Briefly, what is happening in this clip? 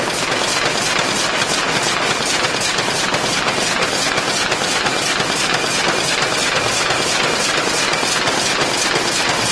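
Signature FG folder-gluer machine running in production, feeding cardboard six-bottle carrier blanks through at speed.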